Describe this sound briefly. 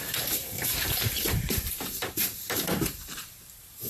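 Soft footsteps and phone-handling noise as someone walks with a handheld phone: a scatter of light knocks and rustles.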